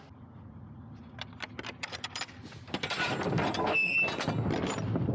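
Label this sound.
broom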